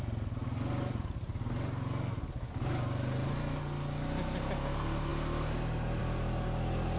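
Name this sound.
ATV engine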